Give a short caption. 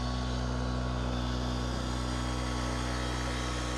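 Engine-driven pump running steadily with a deep, even hum while it sucks heating oil out of a residential oil tank through a hose.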